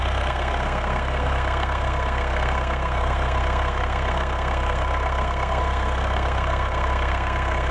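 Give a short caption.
An engine running steadily, with a thin high whine over its low hum.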